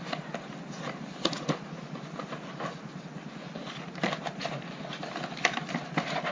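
Handling noise from a mini photo studio's flexible backdrop sheets being picked up, bent and shuffled: irregular rustles and light clacks, over a steady low hum.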